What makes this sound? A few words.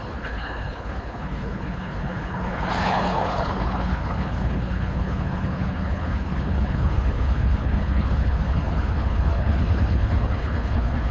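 diesel locomotive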